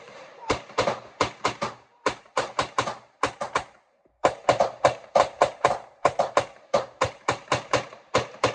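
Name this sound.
gunshot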